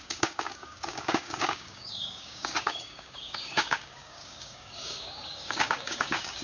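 Wet cast net being picked through by hand on bare ground to take out the catch: bursts of sharp slaps and rattles, about one cluster a second.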